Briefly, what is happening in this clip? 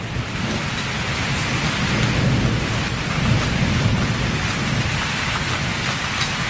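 Steady storm rain falling on forest.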